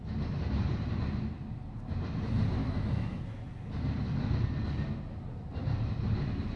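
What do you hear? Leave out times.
Norfolk Southern double-stack intermodal train's well cars rolling past, steel wheels rumbling and clacking on the rails.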